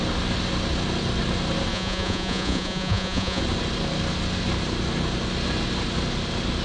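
A coach bus's engine idling steadily close by, a constant low hum.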